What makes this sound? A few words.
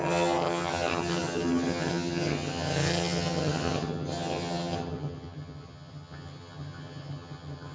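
motor vehicle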